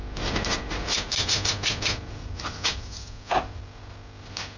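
Needle file scraping a small white plastic part in quick short strokes, about six in a row, then a few single strokes.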